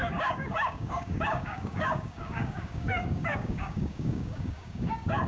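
Hunting dogs held on leashes barking repeatedly, a few barks a second, with a short lull about four seconds in.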